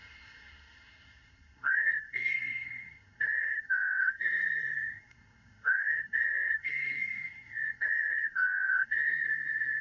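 A tune whistled in a run of clear held notes that step up and down in pitch, starting about two seconds in after a soft hiss.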